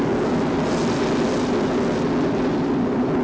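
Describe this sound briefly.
Fixed-wing aircraft departing.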